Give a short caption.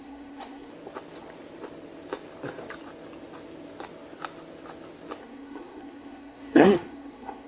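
Close-up eating sounds: quiet chewing with many small wet mouth clicks.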